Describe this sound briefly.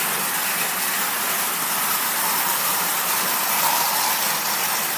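Marx tinplate toy diesel trains running steadily on metal track, a continuous hissing rattle of their motors and wheels on the rails.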